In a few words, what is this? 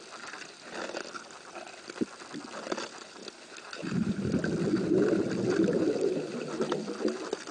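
exhaled bubbles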